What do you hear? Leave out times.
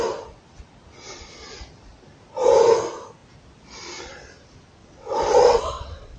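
A man's deep, forceful breathing in a recovery breathing exercise after strength training.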